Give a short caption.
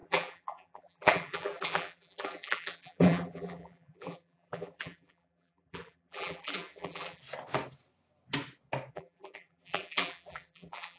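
A cardboard trading card box being handled and opened on a counter: irregular rustling, scraping and light knocks.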